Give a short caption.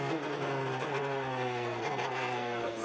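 Single-seater race car engines at high revs: a Dallara F308 Formula 3 car with its Mercedes four-cylinder engine climbs through the gears, its pitch rising and falling again and again with each shift and braking.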